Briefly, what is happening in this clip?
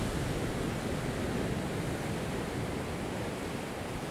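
Ocean surf breaking on a sandy beach, a steady wash of waves that swells and eases.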